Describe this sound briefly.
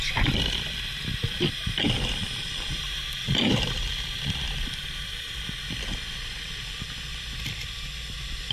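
Underwater sound picked up by a camera in the water as a freediver swims.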